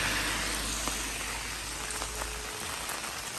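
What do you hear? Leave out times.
Heavy rain falling steadily on a wet street.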